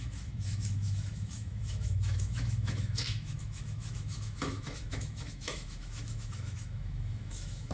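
Wet white-cement and marble-dust mix being poked and worked into a mould: light scraping and clicking, with a louder scrape of about a second near the end.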